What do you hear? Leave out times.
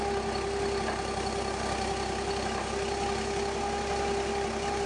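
Propane-fuelled Clark forklift engine idling, a steady hum that does not change in pitch or level.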